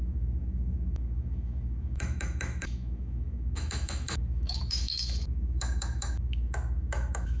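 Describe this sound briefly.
Glass jars being handled on a stone counter: clinks and knocks of glass, milk poured into the jars, chia seeds pattering in from a measuring spoon.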